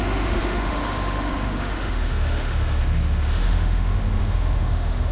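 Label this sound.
truck engine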